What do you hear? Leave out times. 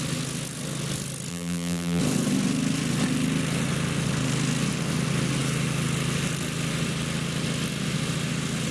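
Grillo Climber 9.21 ride-on mower's engine running steadily under load while it mows tall grass on a slope.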